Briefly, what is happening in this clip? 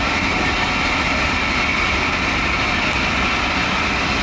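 Railway passenger coaches rolling slowly past on the track.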